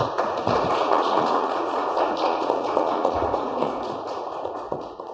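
Congregation applauding, starting a moment in and fading away near the end.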